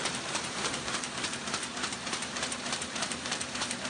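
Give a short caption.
Square-bottom paper bag making machine running.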